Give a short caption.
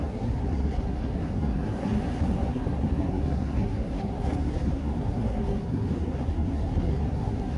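Steady road and engine noise inside a vehicle's cabin while it drives at motorway speed.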